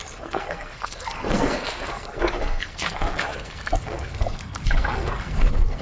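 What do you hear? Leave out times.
Canoe paddling on a windy lake.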